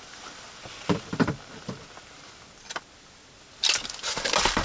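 A few sharp knocks and clicks of ice-fishing gear being handled, with a louder run of clattering near the end.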